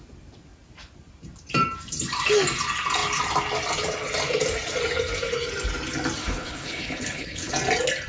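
Water poured from a glass jug into a tall glass container: a steady splashing pour that starts about two seconds in and stops near the end.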